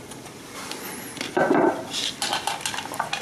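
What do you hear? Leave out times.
Handling noise from an antique metal-cased adding machine being moved on a tabletop.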